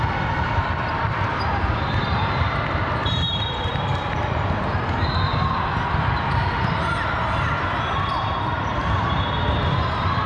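Busy volleyball gym: steady crowd chatter, with volleyballs bouncing on the hard court floor.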